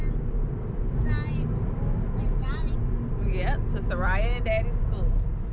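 Steady low road rumble inside a moving car's cabin, with short snatches of voices talking over it.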